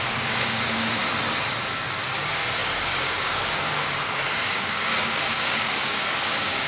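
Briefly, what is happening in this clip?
A minivan's engine running at low speed during slow parking manoeuvres, heard as a steady low rumble under outdoor hiss.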